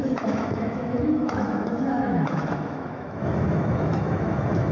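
Badminton rally: three sharp racket strikes on the shuttlecock about a second apart, then, a little past halfway, the arena crowd breaking into cheering and applause as the point is won.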